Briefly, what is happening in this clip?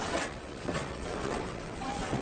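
Freight cars of a Norfolk Southern manifest train rolling past close by: a steady rumble of steel wheels on rail.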